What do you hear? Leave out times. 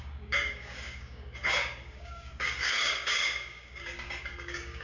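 A straightedge scraping in repeated strokes over damp sand-cement mortar, screeding the shower floor level.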